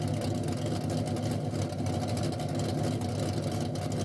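Car engine idling steadily at an even, unchanging pitch.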